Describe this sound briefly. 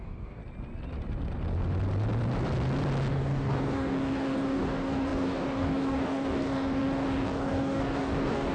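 Seagull 40 RC model airplane's motor and propeller heard from a camera mounted on the plane, under heavy wind rush.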